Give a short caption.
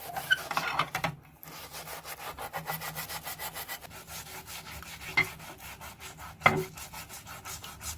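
Mesh scouring pad scrubbing a scissors blade in a glass dish of soapy liquid: fast, continuous rubbing strokes that come in louder spells, with a few sharp knocks now and then.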